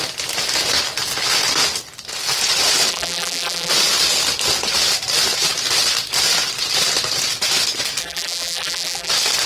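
Plastic courier mailer and clear plastic bag crinkling and crackling as they are handled and opened by hand, with many sharp crackles and a brief lull about one and a half seconds in.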